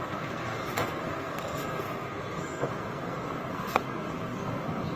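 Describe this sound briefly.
International garbage truck with a Heil packer body running steadily, with a few short sharp clicks.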